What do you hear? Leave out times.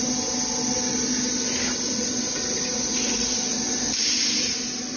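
Electric-motor stator dismantling machine running with a steady hum and hiss.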